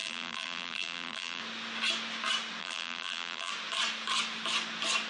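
Pencil drawn in quick strokes across the face of a wooden guitar body blank: a short scratch about two and a half times a second, marking lines to gauge flatness before sanding. A steady low hum runs beneath.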